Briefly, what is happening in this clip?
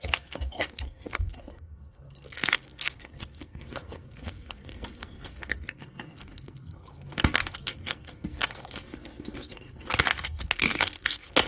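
Close-miked eating of smoked kielbasa sausage.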